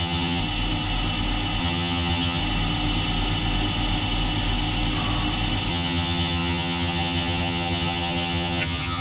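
Belt-driven mill drill running with its spindle and end mill turning, a steady mechanical hum with several fixed tones. It is switched off and winds down about nine seconds in.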